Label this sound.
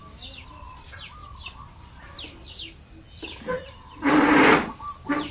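woodpecker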